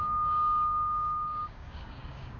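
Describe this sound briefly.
Radiodetection RD8200 locator receiver sounding its locating tone.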